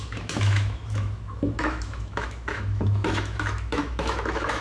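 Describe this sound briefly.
A hand mixing a soy-sauce marinade in a plastic bowl: irregular small wet clicks and sloshes as the liquid and seasoning are stirred, over a steady low hum.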